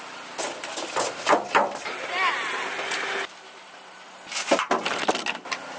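Fishing rods knocking and clattering as they are handled and pulled from a pickup truck bed: a quick run of sharp knocks about half a second in, and another about five seconds in. Between the two runs, a short wavering voice-like sound.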